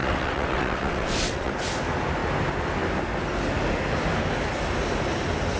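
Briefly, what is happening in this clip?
VIA Rail passenger train rolling across a steel girder overpass.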